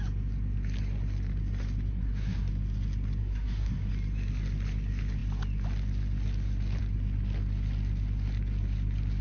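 Nylon dome-tent fly handled and its door zip pulled open, faint clicks and scrapes under a steady low rumble. A short rising-and-falling cry comes at the very start.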